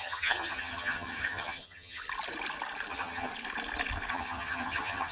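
Spring water pouring in a thin stream from the metal spout of a stone fountain and splashing into the stone trough below, a steady trickle with a brief drop about two seconds in.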